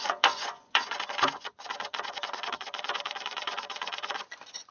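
Wire brush scrubbing rust off the steel rear wheel hub in quick back-and-forth strokes. The strokes come in short bursts at first, then settle into a fast, even scrub about two seconds in that stops shortly before the end.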